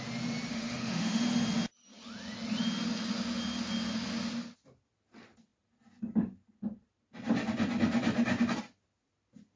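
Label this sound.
power tool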